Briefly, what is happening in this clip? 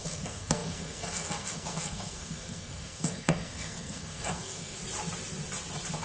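Metal spatula scraping and knocking irregularly against a metal kadai as a thick onion-tomato masala paste is stirred, over a steady sizzle of the paste frying in oil. The masala is being sautéed until the oil separates, before the meat is added.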